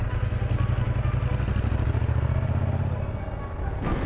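Motorcycle engine running as the bike rides away over cobblestones, its low engine note fading out about three seconds in.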